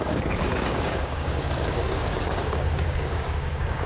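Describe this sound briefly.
Jeep engine running steadily on a dirt and rock trail, with wind buffeting the microphone and a few sharp knocks.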